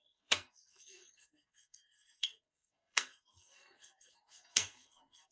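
Wooden rolling pin knocking and clacking on a marble countertop as a round of stiff dough is rolled out: several sharp knocks at uneven intervals, with soft rubbing between.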